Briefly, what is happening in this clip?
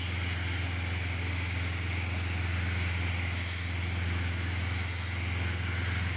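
Kaeser M57 diesel-driven portable screw compressor running steadily with a low drone. Compressed air hisses from a hand-held blow lance as it blows dust off the concrete road base before the tack coat, with a thin steady high whistle over the hiss.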